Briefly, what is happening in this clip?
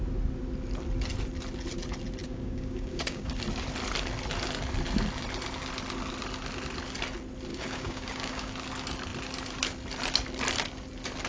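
Light plastic clicks, knocks and rattles from a cat toy being batted and knocked over on a carpet, scattered irregularly, over a steady electric hum.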